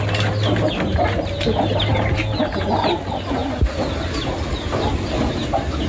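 Poultry calling around a feed pan: chickens and young Muscovy ducks give many short clucks and chirps. A single sharp knock sounds about three and a half seconds in.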